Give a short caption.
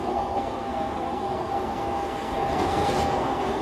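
Yokohama Municipal Subway 3000A train running, heard from inside the car: a Mitsubishi GTO-VVVF traction motor whine rising slowly in pitch as the train gathers speed, over a steady wheel-on-rail rumble with occasional clicks from the track.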